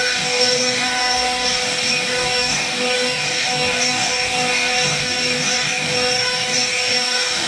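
CNC router spindle running at a steady high whine while a small carving bit cuts into a solid wood door panel, with a flickering high cutting hiss over the whine.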